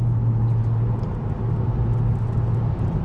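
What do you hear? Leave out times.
Car engine drone and tyre and road noise heard from inside the cabin while driving, steady, with the engine note shifting slightly in pitch now and then.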